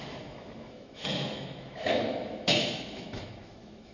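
A few footsteps scuffing on a gritty concrete floor, the last a sharper knock.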